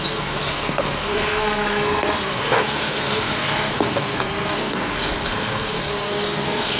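An insect buzzing, over which come several sharp ticks as the small engraving knife works the face of a stone seal, with faint high chirps now and then.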